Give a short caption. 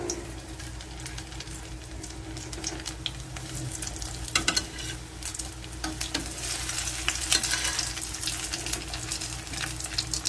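Breaded chicken nuggets frying in hot oil in a frying pan: a sizzling, crackling hiss with frequent sharp pops.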